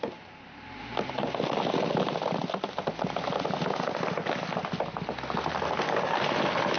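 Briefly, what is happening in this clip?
A Jeep Gladiator Rubicon pickup running at low speed across packed snow, its engine steady under a dense crackling crunch of tyres on snow.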